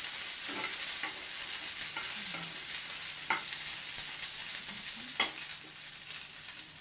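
Chopped cluster beans sizzling in a little oil in a non-stick frying pan as they roast, stirred with a plastic spoon that knocks and scrapes against the pan a few times. The sizzle grows quieter near the end.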